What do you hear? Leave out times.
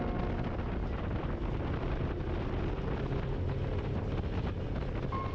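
Motorcycle riding at speed: wind buffeting the microphone over a steady low engine rumble.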